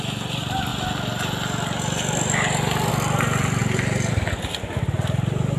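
A small engine running steadily with a fast, even pulse. It drops away briefly about four and a half seconds in, then picks up again.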